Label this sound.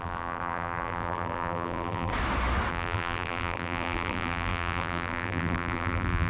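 vehicle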